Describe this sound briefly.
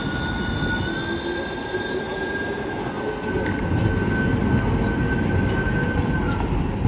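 Trams passing close by on street track: a steady rumble of wheels on the rails.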